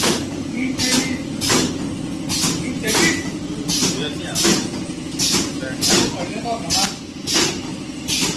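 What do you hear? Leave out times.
Packaging machine running printed pouch film off a roll.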